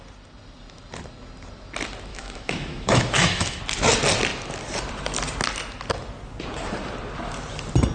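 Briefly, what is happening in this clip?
A large cardboard box being handled on a glass tabletop: irregular knocks, thuds and scrapes as it is shifted about and worked open.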